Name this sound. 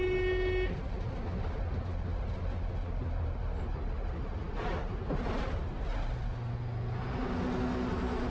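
bus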